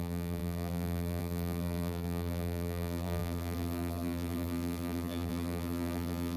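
Plastic injection moulding machine running a moulding cycle: a steady mechanical hum with a low tone that changes, about three seconds in, to a higher steady tone as the machine's drive works under load.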